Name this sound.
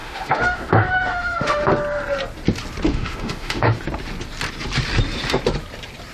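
animal call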